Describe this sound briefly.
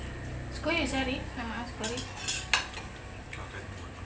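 Spoons scraping and clinking against bowls as people eat, with a few sharp clinks, over a low steady hum and faint murmured voices.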